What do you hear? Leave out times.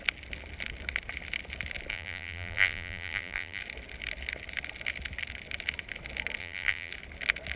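Underwater sound from a camera submerged over a reef: a steady crackle of scattered sharp clicks.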